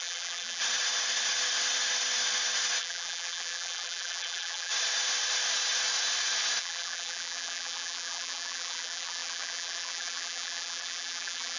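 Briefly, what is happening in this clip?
Makita trim router running as the spindle of a CNC machine, cutting a rosette channel into an acoustic guitar top: a steady high whine.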